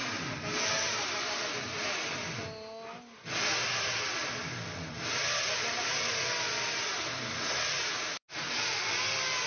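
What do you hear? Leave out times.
A power tool's motor running loudly on metalwork, its pitch wavering up and down, with a few abrupt breaks where the sound cuts off and restarts.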